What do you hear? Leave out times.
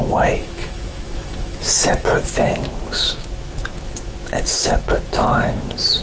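A man whispering softly close to the microphone, the whispered words broken by several crisp, hissing 's' sounds.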